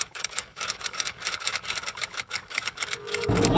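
Rapid, evenly spaced typewriter-style key clicks, about seven a second, sounding while the on-screen title is written in. They stop about three and a half seconds in, when steady car-cabin road rumble and a man's voice begin.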